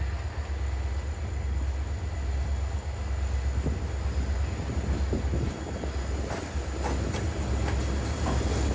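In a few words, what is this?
freight train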